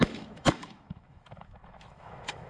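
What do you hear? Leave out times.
Shotgun blasts from a goose-hunting volley.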